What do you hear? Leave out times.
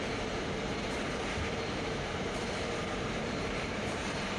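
Steady machine hum from equipment running nearby.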